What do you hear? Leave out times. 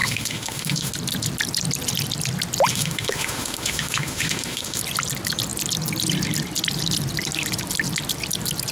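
Water from a carved bamboo fountain's jet falling back into the pond as a steady run of many drips and small splashes.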